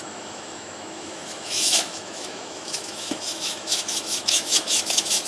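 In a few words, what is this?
sandpaper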